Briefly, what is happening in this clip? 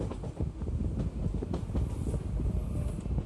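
RER D commuter train running along the line, heard at an open window: a steady rumble of wheels on rails with wind, broken by frequent sharp clacks as the wheels cross rail joints and points.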